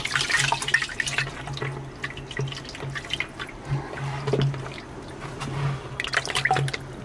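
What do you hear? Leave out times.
A hand sloshing and squelching in buttermilk at the bottom of a wooden churn, gathering the churned butter into a lump.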